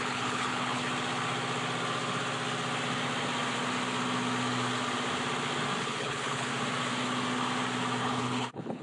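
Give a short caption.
An engine running steadily aboard a flooded boat, with a constant hum and hiss.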